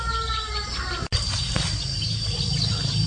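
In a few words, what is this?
bird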